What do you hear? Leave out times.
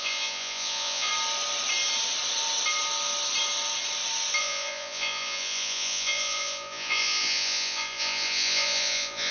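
Steam locomotive Skookum No. 7 starting away.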